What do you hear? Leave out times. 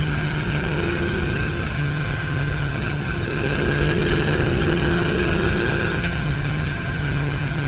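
Motorcycle engine running while riding through slow city traffic.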